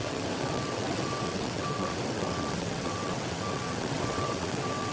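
Water gushing from a sheared fire hydrant, a steady rushing hiss. Over it, a vehicle's backup alarm beeps at one pitch a little under twice a second.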